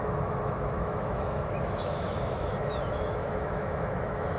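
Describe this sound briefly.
Steady drone of jet aircraft engines running at an airport, with a constant hum held on top.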